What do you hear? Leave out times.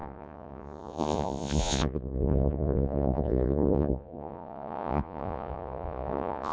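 Asian elephant splashing and thrashing in a deep pool, water churning and sloshing, alternating with muffled underwater gurgling and bubbling, with several abrupt changes in the sound.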